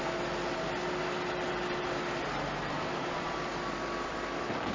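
New Holland loader tractor's diesel engine running steadily while it moves snow with its front bucket, with a steady tone over the engine noise. A brief clatter comes near the end.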